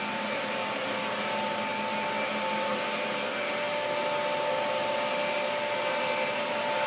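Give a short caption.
Industrial chillers running in a plant room: a loud, steady machinery drone with several steady whining tones over a broad hum.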